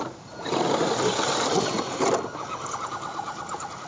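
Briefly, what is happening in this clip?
Electric motor and geartrain of a 1/10-scale Axial SCX10 RC crawler whining, in repeated bursts as the throttle is worked, with the tyres churning through wet mud.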